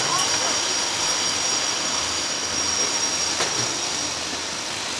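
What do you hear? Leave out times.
Steady outdoor background noise picked up by the ride's onboard microphone.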